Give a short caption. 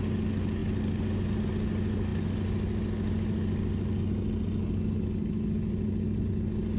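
PT-17 Stearman biplane's Continental R-670 seven-cylinder radial engine running steadily at cruise power, with wind rush in the open cockpit. It is a loud, even drone that does not change.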